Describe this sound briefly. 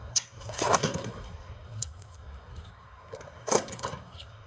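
Rusty steel foothold traps and their chains clanking and rattling as they are handled and lowered into a metal pot of water.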